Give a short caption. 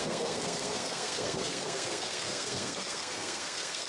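Steady heavy rain.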